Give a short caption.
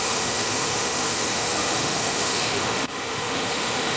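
Centerless grinder running, its abrasive wheel grinding metal with a steady high hiss.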